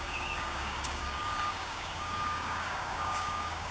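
Vehicle reversing alarm beeping, a steady single-pitched beep about half a second long repeating about once a second.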